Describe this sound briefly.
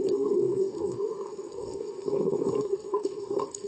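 Underwater recording.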